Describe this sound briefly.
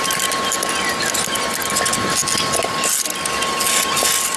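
Small steel pointing trowel scraping and scratching along wet cement render in quick, irregular strokes, with a thin steady high tone underneath.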